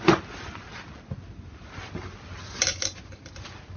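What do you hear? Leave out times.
Small metal clicks and clinks of hand tools and engine parts as a turbocharger coolant line is worked loose.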